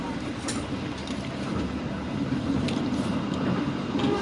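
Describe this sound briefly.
Dharmawangsa Express passenger train running on the rails: a steady rumble with a few sharp wheel clicks.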